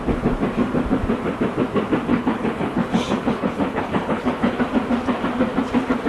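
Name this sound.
steam locomotive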